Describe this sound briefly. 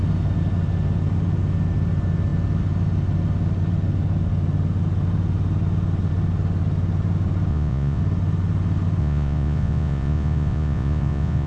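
Small petrol engine of powered lawn equipment running steadily at constant speed, with no change in pitch or load.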